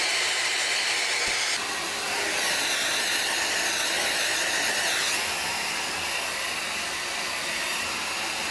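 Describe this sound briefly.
Handheld hair dryer blowing on its medium setting: a loud, steady rush of air with a faint hum, its tone wavering as it is moved over the hair.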